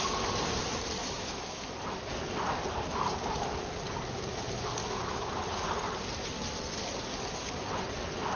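Steady rain falling, an even patter with a few faint drips standing out.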